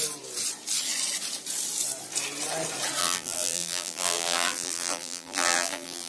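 Water from a garden hose spraying onto a motorcycle's rear wheel and frame: a steady hiss that swells into louder surges every second or so at uneven intervals.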